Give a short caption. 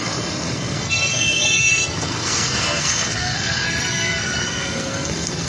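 Congested street traffic: car and motorcycle engines running at a crawl.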